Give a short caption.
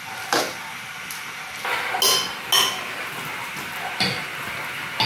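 Metal cooking pots and a bowl knocking and clinking as they are handled: about six sharp clinks.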